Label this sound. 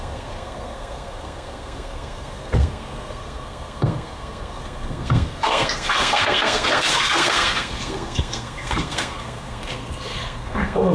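water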